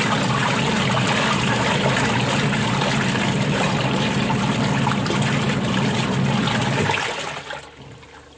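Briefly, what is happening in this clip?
Twin-tub washing machine's wash tub churning: a steady motor hum under loud sloshing and swirling of water and clothes.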